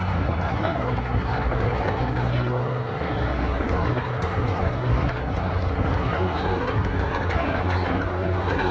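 Windstorm roller coaster train rumbling along its steel track, over a steady low hum of fairground machinery.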